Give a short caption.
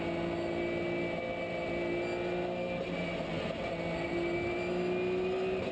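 Cabin onboard sound of a Porsche 997 GT3 Cup's naturally aspirated flat-six engine under racing load. Its pitch climbs through the revs and drops back at each gear change.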